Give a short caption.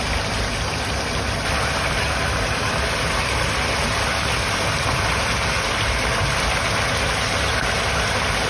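Adobo sauce bubbling as it simmers in a non-stick pan, with a steady low rumble.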